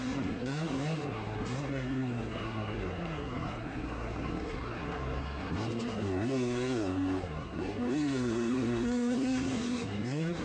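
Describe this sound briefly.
Dirt bike engine being ridden hard, revving up and dropping back again and again as the rider works the throttle and gears.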